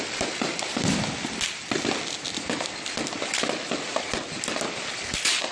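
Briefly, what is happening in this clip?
Aerial fireworks going off in a continuous barrage.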